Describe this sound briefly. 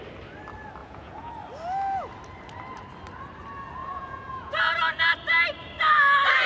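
Black Ferns women's rugby team performing a haka: many women's voices chanting and shouting in unison.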